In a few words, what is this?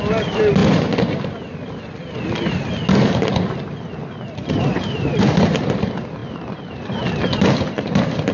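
fireworks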